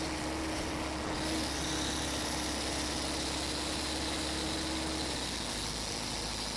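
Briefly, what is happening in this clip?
Detroit Diesel Series 50 diesel engine of a TMC RTS-06 transit bus running steadily.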